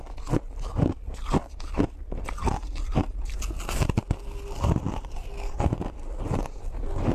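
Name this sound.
ice eating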